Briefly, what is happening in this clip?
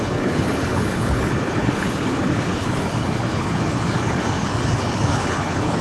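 Steady outdoor vehicle rumble with an even hiss and no distinct events.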